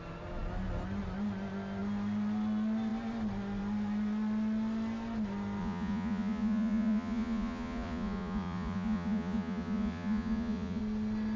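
Onboard, in-cabin sound of a Chevrolet BTCC touring car's turbocharged two-litre four-cylinder engine accelerating hard at full throttle out of a corner. It climbs in pitch through the gears, with three quick upshifts at which the pitch drops and then rises again. The revs ease slightly near the end.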